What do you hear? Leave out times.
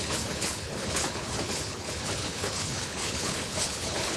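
Freight train rolling slowly over jointed track.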